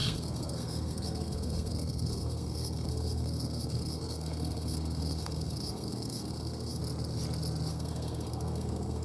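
Summer cicadas droning in a steady, high-pitched, rapidly pulsing chorus over a low steady hum, with a brief sharp click near the end.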